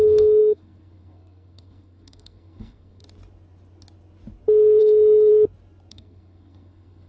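Telephone ringback tone heard over the phone line while a call waits to be answered: two steady one-second beeps about four seconds apart. Faint clicks fall in the gap between them.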